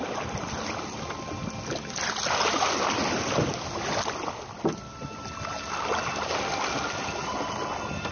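Water rushing and splashing along the hull of a small melonseed sailing skiff under way, with chop slapping against her side. The rush swells for a couple of seconds about two and a half seconds in.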